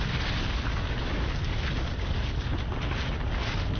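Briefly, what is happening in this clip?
Wind buffeting the camera microphone, mixed with tyre roar and rattling from a downhill mountain bike running fast down a dirt and mud trail.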